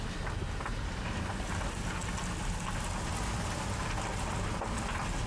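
Car driving slowly over a slushy, snow-covered lane, heard from inside the cabin: a steady low rumble of engine and road, with scattered crackles and ticks of the tyres through wet snow and ice and one sharper knock about five seconds in.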